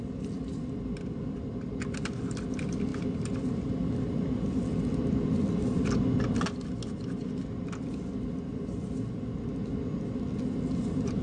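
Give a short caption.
A steady low rumble, with scattered light clicks and taps from a small screwdriver and plastic parts as a computer mouse's shell is screwed back together.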